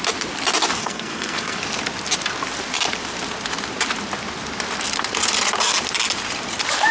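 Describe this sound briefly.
Scattered rustles and clicks as cardboard dog cutouts on sticks are handled on dry leaves, over a steady low rumble.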